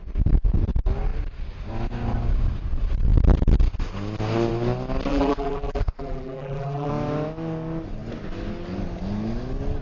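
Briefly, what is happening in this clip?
Several race car engines revving up and down in pitch, overlapping as the cars accelerate and lift off around the track, with tyres skidding and squealing.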